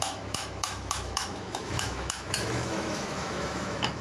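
Hammer blows on a steel rod driving a worn front wheel bearing out of a motorcycle hub, about three sharp metallic strikes a second. The run stops about two and a half seconds in, and two more strikes come near the end.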